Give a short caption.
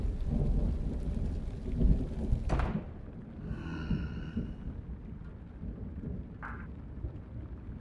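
Thunderstorm.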